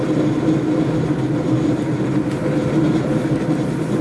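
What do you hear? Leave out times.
Diesel regional train running along the line, heard from inside the carriage: a steady rumbling drone with a low hum.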